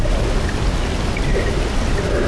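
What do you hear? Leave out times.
Muffled underwater sound from a camera held just below the water surface.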